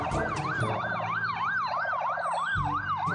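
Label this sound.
siren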